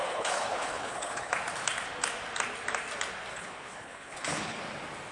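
Youth ice hockey play in a rink: a quick run of sharp clicks and taps of sticks and puck, over a steady hiss of arena noise, with a duller thump about four and a half seconds in.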